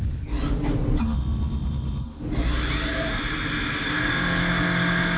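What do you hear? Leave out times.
Tornos Swiss GT 32 CNC lathe machining a long brass threaded bolt, the spindle and cutting giving a steady high whine.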